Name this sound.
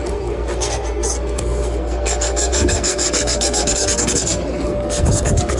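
marker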